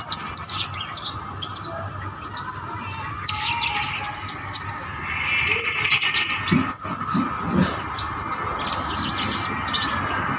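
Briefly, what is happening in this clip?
Blue-crowned hanging parrot (serindit) calling from its cage: repeated bursts of short, high-pitched chirps.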